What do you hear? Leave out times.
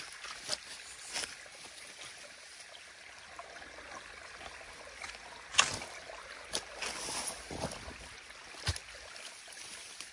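A potato rake dragged and dug through a waterlogged peat-and-grass beaver dam: irregular scraping, tearing and wet squelching, with a trickle of water.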